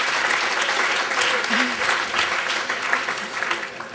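Audience applauding, the clapping dense and steady and then dying away near the end.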